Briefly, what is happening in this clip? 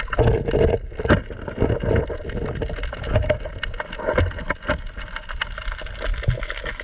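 Underwater sound of a swimming diver: water rushing and gurgling against the camera, with many small clicks and knocks.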